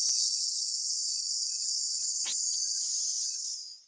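One long, steady 'sss' hiss breathed out slowly through the teeth as a breath-control warm-up for singing, tapering off just before the end.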